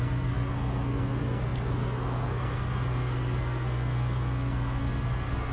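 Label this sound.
truck engine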